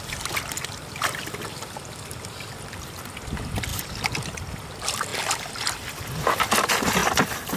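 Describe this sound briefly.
Wind rumbling on the microphone over irregular splashing and sloshing of hands working in shallow muddy water.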